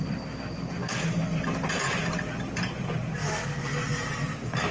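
Sany SY55C mini excavator's diesel engine running steadily while it digs, with sharp metallic clanks of the bucket and boom linkage: one about a second in, another at two seconds, and the loudest near the end.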